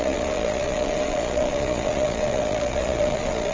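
Permanent magnet synchronous motor running steadily on its inverter drive at about 1600 rpm: an even hum with a steady mid-pitched tone and a thin high-pitched whine.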